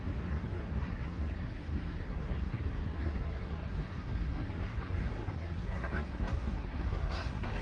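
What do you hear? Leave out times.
Freight train of coal cars rolling past: a steady low rumble of steel wheels on rail.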